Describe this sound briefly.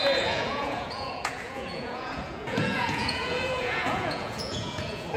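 Basketball bouncing and thudding on a hardwood gym floor during play.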